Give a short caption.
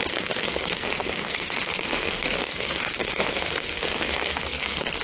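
Steady rain falling, a constant hiss dense with the ticks of individual drops striking a surface.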